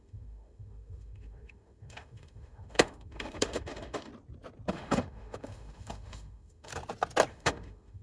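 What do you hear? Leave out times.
Irregular clicks, clinks and thunks of hand tools and metal being handled: sockets and a plastic socket-set case, and knocks against the sheet-metal blower housing of a ducted air conditioner's indoor unit. They come in short bursts with brief pauses between.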